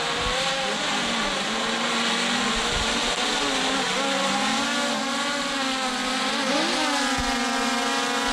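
Small quadcopter drone's propellers whining as it comes down and hovers close, the pitch wavering up and down with throttle changes. About six and a half seconds in it briefly surges louder with a quick swoop in pitch.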